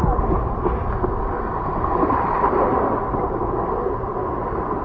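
Steady rushing noise of wind on the camera microphone, with waves washing over the rocky shoreline.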